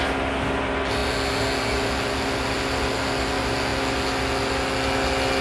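Bronc V9 rotary pen tattoo machine with a cartridge needle fitted, running at about 8 volts: a steady, quiet motor hum. About a second in, a higher-pitched hiss joins it and stays.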